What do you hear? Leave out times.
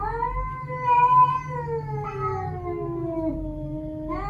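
Russian Blue cat yowling at the other cat, a defensive, stressed call.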